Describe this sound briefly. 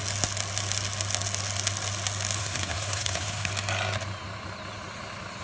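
Stick welding on a steel beam joint.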